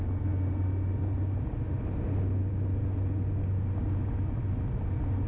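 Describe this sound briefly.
2008 Kawasaki Z750's inline-four engine running steadily under way.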